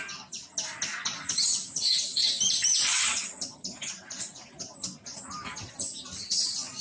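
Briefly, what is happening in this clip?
Wild birds chirping in repeated high bursts over a fast, even, high-pitched pulsing trill.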